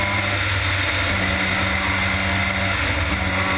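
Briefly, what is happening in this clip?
Formula Mazda race car's rotary engine at full throttle, heard onboard: its pitch climbs steadily under acceleration and drops sharply at each gear change, several times over, over a constant low rumble.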